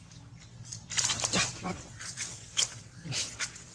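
Macaques calling: a run of short, sharp calls starting about a second in, loudest near the start.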